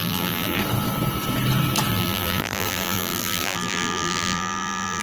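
Metal ladle clinking against a cooking pot and a glass serving dish as noodle soup is ladled out: a few short, sharp knocks, the loudest about two and a half seconds in, over a faint steady hum.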